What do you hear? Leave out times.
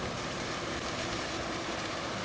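Claas Mega 360 combine harvester running steadily while harvesting sunflowers with its Oros header: a steady low engine hum under the noise of the machinery.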